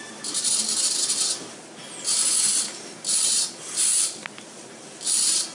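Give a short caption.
Hobby servo motor whirring in short bursts as it swings a pencil pointer back and forth, following a potentiometer turned by hand.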